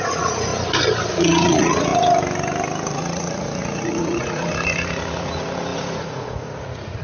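Go-kart engines running as karts lap the track, the engine note wavering slightly and fading toward the end as a kart pulls away. A sharp click about a second in.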